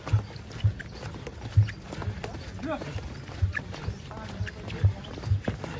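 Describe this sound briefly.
Running feet of several trainees stepping in and out of a line of tyres on grass.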